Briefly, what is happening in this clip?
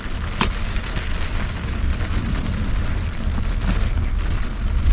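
Rain falling on a truck camper shell.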